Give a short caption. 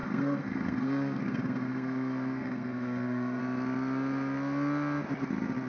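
1974 John Deere 300 snowmobile's two-stroke engine running under way, its pitch falling and rising with the throttle.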